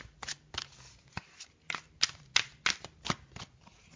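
A deck of tarot cards being shuffled by hand: a quick, irregular run of short card slaps and flicks, about three or four a second.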